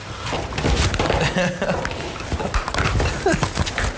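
Indistinct voices of several people talking in a room, mixed with scattered short knocks and clicks.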